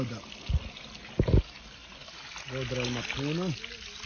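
Slurry of ground ore and water pouring and flowing through a washing channel, the wash stage that carries the crushed rock powder along so the gold can be separated. A voice is heard briefly at the start and again over the second half, with a couple of dull thuds in between.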